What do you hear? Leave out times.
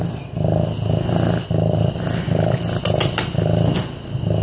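Young medium-haired orange tabby cat purring steadily while being petted: a low rumble that swells and fades in short cycles with its breathing.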